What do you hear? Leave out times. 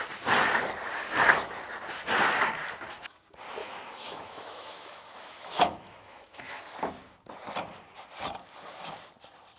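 A long-handled broom sweeping debris off a corrugated iron roof.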